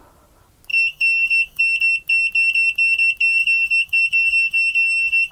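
Continuity beeper of a GVDA GD166B clamp meter sounding as the test lead probe tips are touched together: a high beep starts about half a second in and runs for about four and a half seconds, broken into rapid short pulses, then stops.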